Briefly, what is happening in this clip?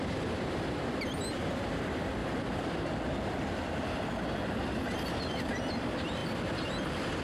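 Autorack freight cars rolling past, a steady loud rumble and rattle of wheels on rail.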